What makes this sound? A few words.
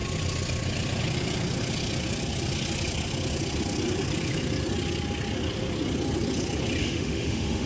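level crossing alarm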